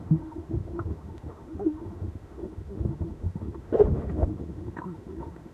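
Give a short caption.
Muffled underwater rumble and gurgling of moving water picked up by a submerged camera.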